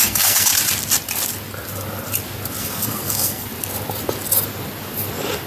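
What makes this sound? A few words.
ice eating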